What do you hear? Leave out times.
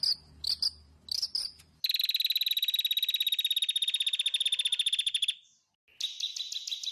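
Recorded animal call.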